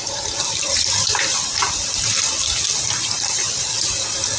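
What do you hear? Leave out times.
Cabbage and onion pakoras deep-frying in hot oil in a wok.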